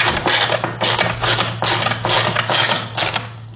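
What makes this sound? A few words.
ratchet screwdriver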